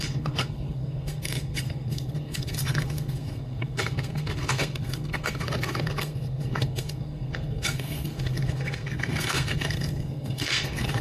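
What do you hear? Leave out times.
Small clicks, ticks and scrapes of a small screwdriver and fingers working on a laptop's motherboard, screws and connectors.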